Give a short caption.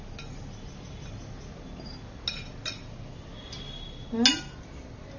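A few light clinks and taps of a glass bowl and utensils against a cooking pot as cooked rice is tipped in and spread.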